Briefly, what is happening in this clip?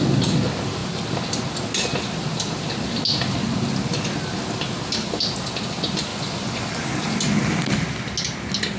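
Potato patties frying in hot oil in a wok, with a steady sizzle.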